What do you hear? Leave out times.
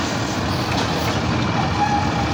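Automated side-loader garbage truck running as it works along the curb picking up carts.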